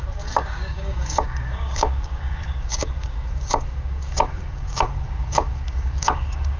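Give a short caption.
Kitchen knife chopping banana flower florets on a wooden cutting board.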